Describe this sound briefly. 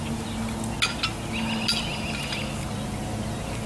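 Several short bird calls, and a few sharp wooden knocks as cut firewood rounds are picked up and tossed onto a woodpile.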